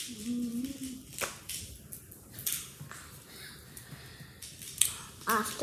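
Scattered light clicks and ticks of small bracelet beads being handled, with a short hummed note about half a second in and a child's voice starting near the end.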